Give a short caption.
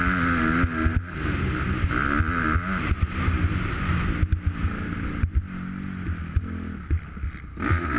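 2004 Honda CRF250R's single-cylinder four-stroke engine being ridden hard: it revs up and drops back over and over as the throttle is opened and chopped, with wind rush and scattered knocks from the bike over the bumps.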